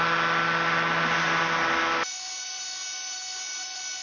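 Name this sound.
power tool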